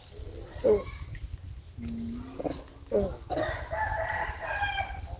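A rooster crowing: one long call of about two seconds starting a little past halfway. Shorter calls come before it.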